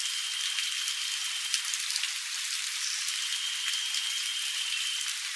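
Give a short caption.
Steady rain falling, an even hiss with a few louder single drops.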